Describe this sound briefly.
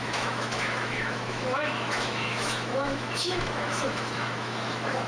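Indistinct talking in a small room over a steady low hum, with scattered light thumps and knocks.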